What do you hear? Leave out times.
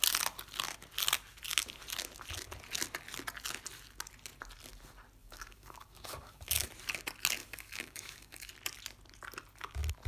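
A dog chewing and crunching pieces of dry, crisp scorched-rice crust (nurungji). Irregular sharp crunches come in quick runs with short pauses between bites.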